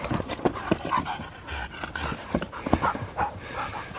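Huskies play-fighting: short dog vocal sounds mixed with repeated quick knocks and scuffs of paws on the cot and grass.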